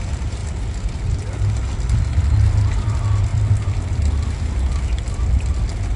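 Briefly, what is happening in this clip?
Wind buffeting the microphone with a steady low rumble, while water sloshes in a galvanized stock tank as a man lowers himself into the ice-cold plunge.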